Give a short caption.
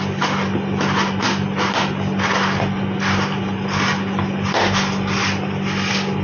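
Irregular light clicks and knocks of kitchen utensils as sugar is spooned into a saucepan of boiling porridge, over a steady low hum.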